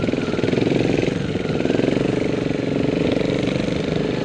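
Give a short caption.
Off-road motorcycle engine running at low revs, its pitch rising and falling with the throttle.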